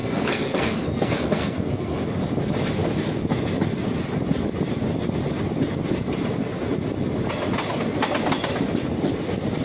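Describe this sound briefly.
Passenger train running at speed, heard from one of its coaches.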